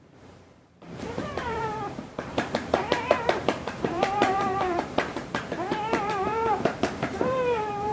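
A cat meowing several times, long drawn-out meows that rise and fall in pitch. A quick run of sharp clicks or taps sounds among the middle meows.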